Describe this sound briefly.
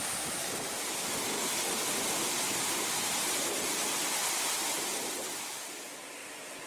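Typhoon wind and rain.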